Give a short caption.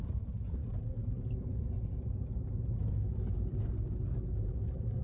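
A car driving along, its engine and tyre noise a steady low rumble.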